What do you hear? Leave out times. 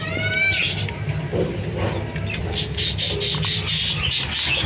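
Coop birds chirping and clucking, with scattered clicks and knocks from close handling.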